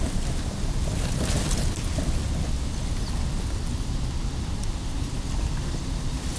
Soundscapes > Nature
Reed & Moped
unedited, reed, wind, raw, field-recording